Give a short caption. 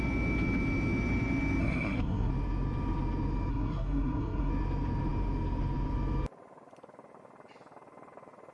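Helicopter heard from inside the cabin.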